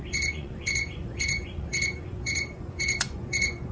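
Ancel PB100 circuit probe's buzzer giving short, faint beeps, about two a second, as the tool runs its self-test. A single light click comes about three seconds in.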